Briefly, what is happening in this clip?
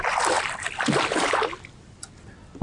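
Water splashing and sloshing around a kayak in short bursts as a hooked smallmouth bass is fought.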